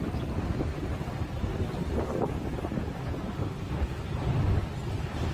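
Busy city road traffic running steadily, with wind buffeting the microphone and a brief louder sound about two seconds in.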